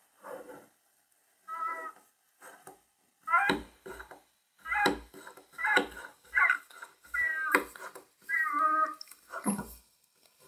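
Hand pump of a Cafelffe portable espresso maker being pressed repeatedly, about one stroke a second, building pressure to push water through a Nespresso capsule. A few short pitched squeaks come among the strokes.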